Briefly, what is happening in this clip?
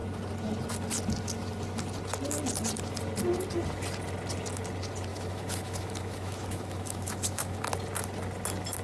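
Two guinea pigs chewing watermelon: many soft, irregular wet crunches and clicks, over a low steady hum.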